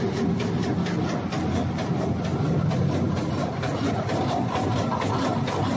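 Automatic paper carton erecting machine running: an even, rapid mechanical clatter of several strokes a second over a steady machine hum.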